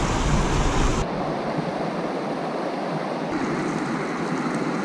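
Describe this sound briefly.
River water rushing steadily, a continuous even hiss, with low rumbles of wind on the microphone now and then.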